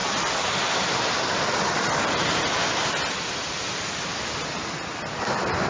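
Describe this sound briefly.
Small surf breaking and washing up a sandy beach.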